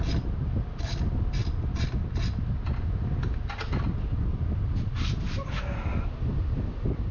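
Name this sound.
ratchet wrench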